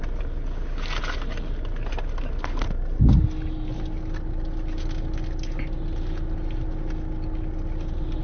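Crisp hard taco shell crackling as it is bitten and chewed, a few scattered crunches over the steady low hum of a car interior. About three seconds in there is a single loud low thump, after which a steady hum tone holds.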